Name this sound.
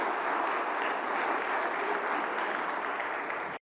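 applause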